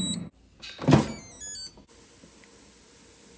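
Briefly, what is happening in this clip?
A metal spoon scraping and stirring fried rice in a crinkling foil-lined air fryer basket.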